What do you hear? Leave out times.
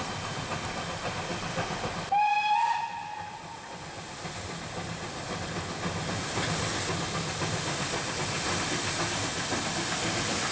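Steam locomotive running and drawing nearer, its noise growing steadily louder.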